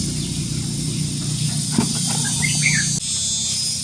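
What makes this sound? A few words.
insects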